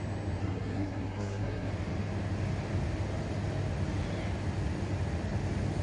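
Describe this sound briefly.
Schindler 5500 passenger lift car travelling up one floor: a steady low hum and rumble of the car in motion.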